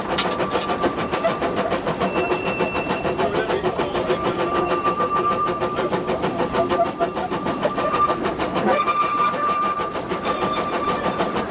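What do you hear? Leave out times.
Narrow-gauge steam locomotive running, heard from its cab: a fast, even rhythm of exhaust beats and running gear.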